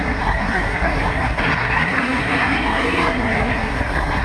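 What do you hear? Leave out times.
Steady rush of wind and airframe noise in the cockpit of a Rans S-10 Sakota light aircraft in flight after its propeller has come off.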